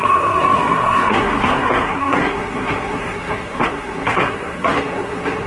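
SNCF AGC bi-mode railcar set (BGC) rolling past close by along a station platform, its wheels clacking over the rail joints in single knocks and close pairs. A steady whine runs under the clacks and fades out about two and a half seconds in.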